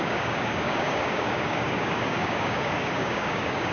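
Water pouring out of a concrete sluice gate outlet and churning in the channel below: a steady, even rushing.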